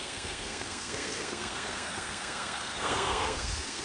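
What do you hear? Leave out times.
Steady rush of a cascading mountain creek running beside the trail, with a few sharp ticks of footsteps on rock.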